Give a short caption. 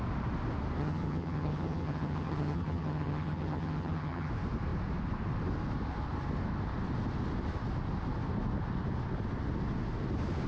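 City street ambience: steady traffic noise with a strong low rumble.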